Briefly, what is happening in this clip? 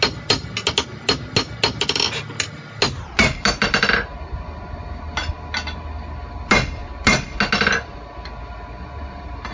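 Hand hammer striking leaf spring steel on an anvil while forging a knife blade.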